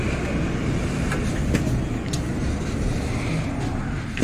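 Steady city road-traffic noise through an open balcony door, then a sliding glass door thuds shut near the end, shutting the traffic noise out.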